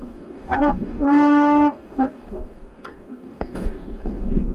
Sound of the mounting base of a telescope set up on the viewing platform of the "Otto Leege Pfad". The pivot bearings lacking lubricant. Recorded with an Olympus LS 12 Recorder